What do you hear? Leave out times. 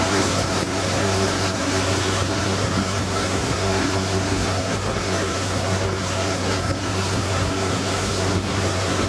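A motorboat's engine towing a water skier, with water rushing along the hull.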